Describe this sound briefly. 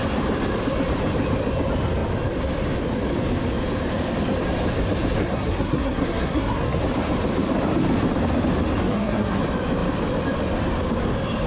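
Freight train's diesel locomotive sounding its multi-note horn.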